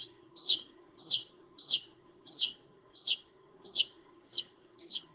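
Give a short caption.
Baby chicken chicks peeping.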